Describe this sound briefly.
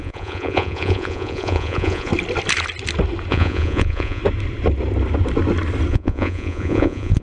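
Surfboard riding a breaking wave: whitewater rushing and splashing against a board-mounted action camera, with heavy wind buffeting on its microphone and sharper splashes now and then.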